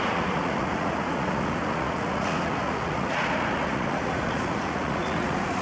Ambient sounds from the Xingfuyicun 8th alleyway (upside the Worker Stadium north Rd) - Ambient sounds from the Xingfuyicun 8th alleyway
This site is mapped and based on the satellite image. You will hear the sounds of the residential area consist of engines ignition, urban construction and some misty ambient voices by the pedestrian.
北京市, 中国, 21 September 2021, ~18:00